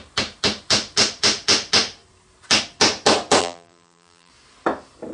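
Small mallet tapping a wooden dowel into a drilled hole in a block of wood: about eight sharp, evenly spaced taps at roughly four a second, a short pause, then four more, followed by a few softer knocks as the piece is handled on the bench.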